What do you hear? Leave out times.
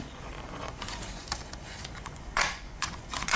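A few sharp clicks and knocks of the plastic casing and circuit board of a DSL router being handled during disassembly.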